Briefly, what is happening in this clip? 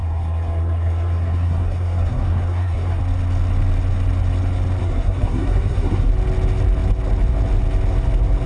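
Speedboat engine running at speed.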